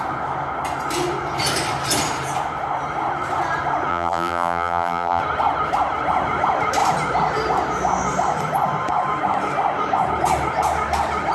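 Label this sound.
siren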